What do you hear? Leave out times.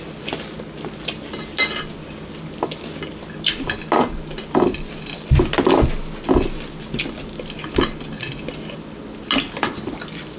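Forks clinking and scraping against a ceramic plate and a plastic bowl during a meal: scattered short, irregular clinks.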